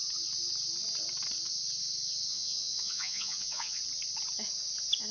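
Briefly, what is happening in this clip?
A steady, loud, high-pitched insect chorus, with water splashing and trickling in a plastic basin as hands scoop water over a baby monkey.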